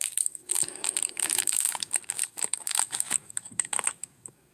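Thin plastic wrapper of a small eraser crinkling and tearing as it is pulled open by hand: a rapid run of crackles that stops about four seconds in.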